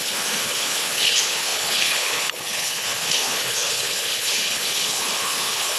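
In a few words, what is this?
ambient noise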